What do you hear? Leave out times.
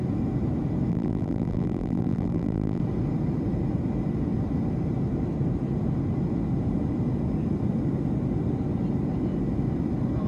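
Steady cabin noise inside a Boeing 737-700 in descent: its CFM56-7B engines and the airflow over the fuselage make a low, even rumble with a faint steady high tone above it.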